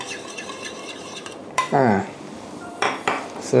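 A metal spoon clinking and scraping rapidly against a dish for about the first two seconds as salad dressing is spooned out. A short spoken 'ah' follows.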